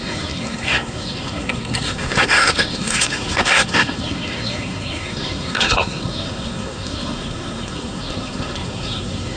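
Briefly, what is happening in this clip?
Cleaver and hands working roast pork with crispy crackling on a wooden cutting board.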